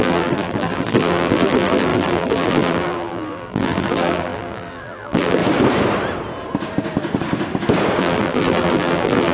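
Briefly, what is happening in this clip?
Aerial fireworks bursting overhead.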